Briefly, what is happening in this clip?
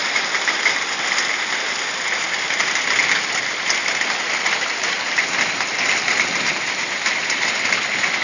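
Heavy thunderstorm downpour pouring steadily onto a flooded street, an even hiss of rain hitting standing water.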